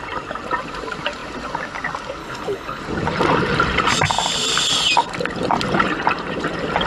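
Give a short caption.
Scuba diver breathing through a regulator underwater.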